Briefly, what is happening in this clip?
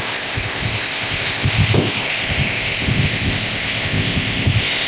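Mountain waterfall rushing: a steady hissing roar of falling water over rock, with an uneven low rumble that swells and fades underneath.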